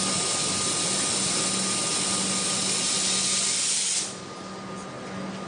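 Loud, steady hiss of compressed air from an electric suburban train standing at the platform, cutting off abruptly about four seconds in. A quieter steady hum follows as the train starts to pull away.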